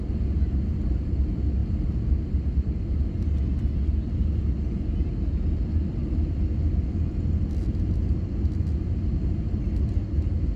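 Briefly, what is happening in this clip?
Steady low rumble of cabin noise inside an Airbus A320neo on final approach with flaps extended: airflow over the airframe and its Pratt & Whitney geared turbofan engines.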